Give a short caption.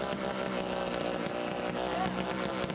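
Small 80cc two-stroke bicycle motor-kit engine running, its pitch wavering with the throttle.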